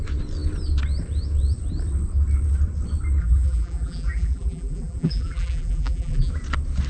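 Outdoor ambience: a steady low rumble of wind on the microphone. About half a second in, a short run of quick bird chirps, with a few light clicks from handling or steps scattered through.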